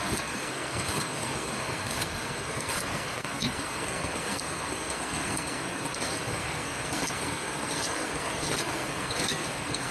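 Light, irregular ticks and taps of a pencil and a steel square on a wooden board as lines are marked off. One knock is louder about three and a half seconds in, over a faint steady hiss.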